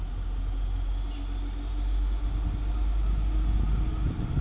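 Diesel OHE tower car approaching on the track, its engine a steady drone that climbs slightly in pitch, over a heavy low rumble.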